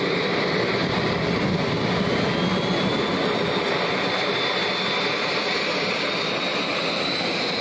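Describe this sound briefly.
JETPOL GTM100 micro jet engine spooling up on a test bench.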